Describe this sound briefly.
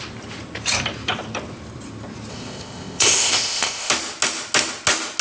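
A hammer striking a steel patch strip clamped in a bench vise to shape its bend.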